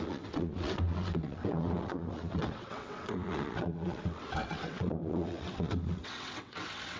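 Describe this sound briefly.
A prefabricated shower niche being worked into its wooden stud framing.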